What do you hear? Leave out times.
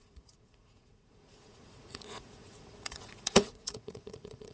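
Handling noise of a camera being moved by hand: a few faint ticks.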